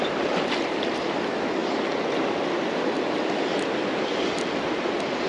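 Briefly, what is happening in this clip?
Fast river water rushing over rocks in a steady, even rush.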